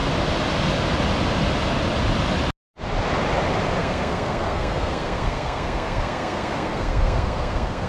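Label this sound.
rushing noise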